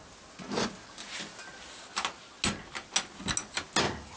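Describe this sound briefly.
Several knocks and clunks of the forge blower's metal housing being handled and set inside a sandblasting cabinet.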